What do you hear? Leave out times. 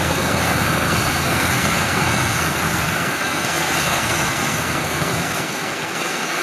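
Kubota combine harvester running while harvesting rice: a steady diesel engine hum under the rushing noise of the threshing machinery.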